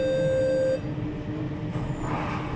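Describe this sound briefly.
Siemens VAL 208 rubber-tyred metro standing with a steady equipment hum.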